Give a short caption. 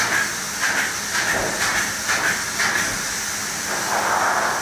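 High-pressure two-component spray gun hissing as it sprays truck bed liner material.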